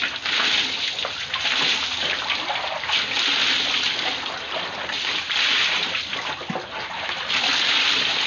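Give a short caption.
Water poured from a plastic jug over a goat on a slatted wooden stand, splashing and running off the boards.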